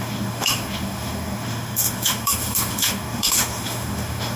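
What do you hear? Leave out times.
Eating rice noodles with chopsticks from a ceramic bowl: scattered sharp clicks of the chopsticks against the bowl amid chewing, over a steady low hum.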